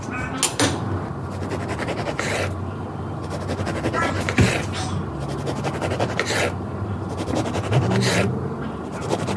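Kitchen knife slicing a loaf of banana bread on a wooden cutting board: faint strokes about every two seconds as the blade cuts through the crust and meets the board, with a sharper knock about half a second in and another midway, over a low steady hum.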